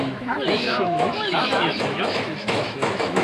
AAuf dem Sommer-Familienfest des Naturpark Hauses an einem Hör- Fühl und Riechstand.
Der Klang von Stimmen und Klangbeispielen. Im Hintergrund Hammergeräusche vom Schmiedestand.
At the summer family fair of the nature park house at a listen, feel and hear tent. The sound of voices and sound examples. In the background hammer sounds from the forging stand.
Hosingen, Luxembourg